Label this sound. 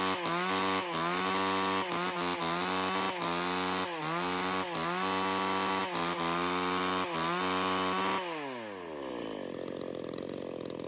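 chainsaw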